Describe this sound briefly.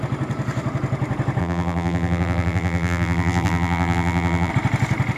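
Yamaha Mio Soulty scooter's single-cylinder engine idling steadily, with an even, fast putter.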